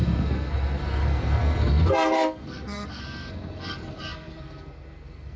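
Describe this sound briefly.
Semi truck driving past with its diesel engine rumbling and growing louder.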